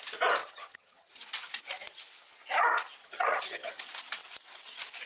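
Dogs barking and whining in short separate calls, the loudest about two and a half seconds in.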